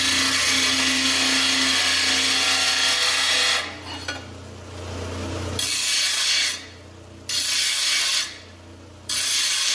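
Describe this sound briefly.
Cutting torch hissing steadily as it finishes a cut through steel plate.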